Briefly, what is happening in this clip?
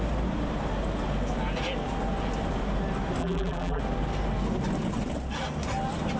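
Intercity bus at highway speed heard from inside the cabin: a steady low engine drone with tyre and road noise.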